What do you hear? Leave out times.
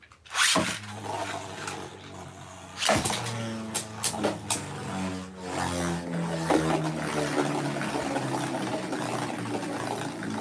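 Two Beyblade spinning tops launched into a stadium.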